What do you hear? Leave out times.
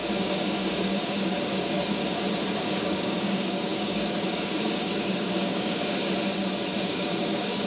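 Darjeeling Himalayan Railway steam locomotive standing with steam up, giving off a steady rushing hiss of escaping steam over a low, even hum.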